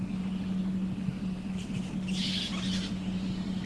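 A fruit bat giving one short squeaky screech about two and a half seconds in, over a steady low hum.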